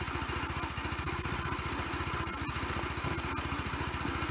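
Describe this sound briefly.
Small gasoline engine running steadily, driving the homemade ski tow rope through its geared-down chain drive.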